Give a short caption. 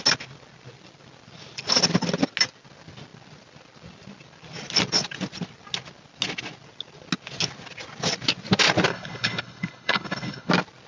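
Leatherwork bench sounds: a craft knife and steel ruler on a cutting mat, with crazy horse leather being cut and moved.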